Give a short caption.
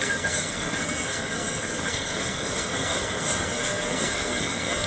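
Mount Washington Cog Railway coal-fired steam locomotive No. 9 climbing a trestle on the cog rack while pushing a passenger coach: a steady mix of working steam and running-gear noise, growing slightly fainter as it moves off.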